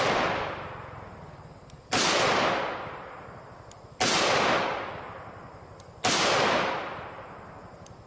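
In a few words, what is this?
rifle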